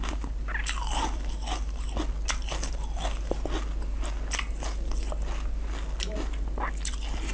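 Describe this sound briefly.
Close-miked biting and chewing of frozen ice pieces topped with basil seeds: a steady run of sharp crunches and cracks as the ice breaks between the teeth.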